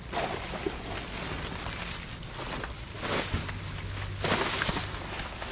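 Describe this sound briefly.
Plastic bags and cardboard rustling and crinkling in irregular bursts as a dumpster's contents are rummaged through by hand, over a steady low hum.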